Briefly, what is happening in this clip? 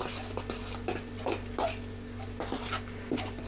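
Fork stirring flour and hot water into a dough in a stainless steel bowl: faint scratchy stirring with irregular light clicks of the fork against the metal.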